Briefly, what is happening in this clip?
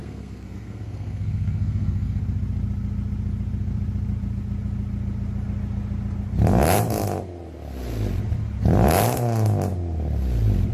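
Nissan Pulsar N16's 1.8-litre four-cylinder engine, breathing through new extractors, a high-flow cat and a 2.5-inch exhaust, starting up and settling into a steady idle.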